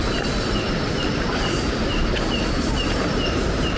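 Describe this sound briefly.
Night forest ambience.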